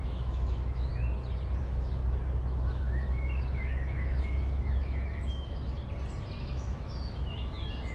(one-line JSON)
{"title": "TP Rauenberg - solstice, sunrise", "date": "2010-06-21 04:43:00", "description": "The Rauenberg primary triangulation point is the starting point for the calculation of geographic coordinates of the Prussian main triangular mesh spatial reference system (Hauptdreiecksnetz). As the origin, it defines the location and orientation of the modern German triangular mesh spatial reference system in relation to the reference surface of a chosen Bessel ellipsoid.\nLatitude and longitude (location) as well as the azimuth (orientation) are derived from astronomical measurements of the years 1853 and 1859.", "latitude": "52.45", "longitude": "13.37", "altitude": "62", "timezone": "Europe/Berlin"}